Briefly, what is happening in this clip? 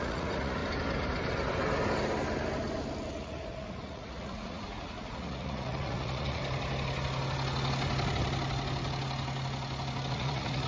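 The 2000 Ford Telsta SU36 bucket truck's engine idling steadily, heard close up at the engine bay.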